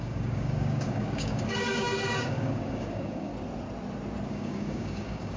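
A vehicle horn honks once, briefly, about one and a half seconds in, over a steady low rumble of street traffic.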